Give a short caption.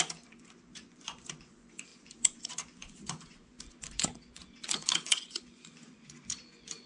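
Irregular light clicks and taps of a single-prong transfer tool and metal latch needles on a knitting machine's needle bed, as stitches are lifted and moved one by one to cross cables. A faint steady hum sits underneath.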